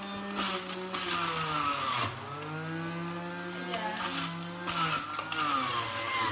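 Electric centrifugal juicer's motor running as carrots are pushed down its feed chute, its hum sagging in pitch and recovering a few times as the cutter grinds through the carrots.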